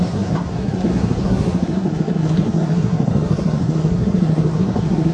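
Air-cooled flat-four engine of a Volkswagen T1 split-window bus running steadily, an even low drone.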